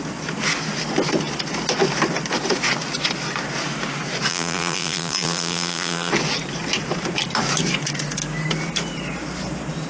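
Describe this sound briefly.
Metal tools clicking and knocking on fastenings around a van's gearbox bellhousing while it is being undone for a clutch change.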